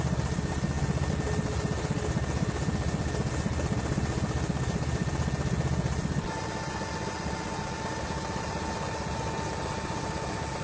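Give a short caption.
Steady engine and rotor noise of a helicopter, with a steady high whine through much of it; the sound changes abruptly a few times.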